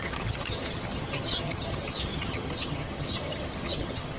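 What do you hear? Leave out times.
Cats eating from a plastic tray close to the microphone.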